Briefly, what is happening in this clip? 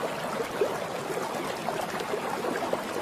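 Running water in a stream, babbling steadily without a break.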